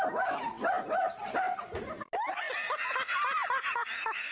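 A dog barks in alarm, quick repeated high yapping barks at about three a second, at a life-size toy lion and tiger. After a sudden break a little over two seconds in, a man and a woman laugh loudly.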